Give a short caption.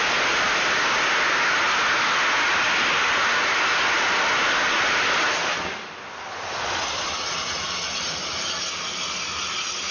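3D-printed rocket engine test firing on a stand. A softer hiss comes first.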